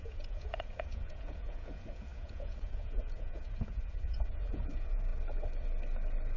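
Low, steady underwater rumble heard through a submerged camera, with a couple of faint clicks about half a second in; it grows a little louder about halfway through.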